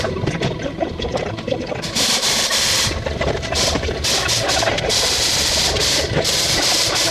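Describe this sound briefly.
Wagner Flexio 2000 HVLP paint sprayer's turbine running with a hiss of air.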